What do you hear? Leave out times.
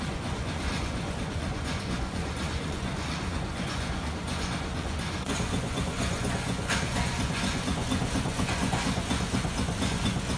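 Large antique stationary engines with heavy flywheels running steadily.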